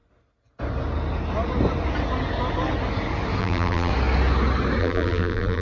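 Loud, steady road traffic noise with a deep rumble, starting suddenly about a second in.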